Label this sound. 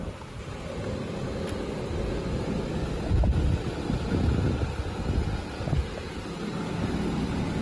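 rumble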